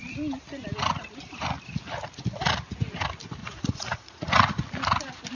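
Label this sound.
horse hooves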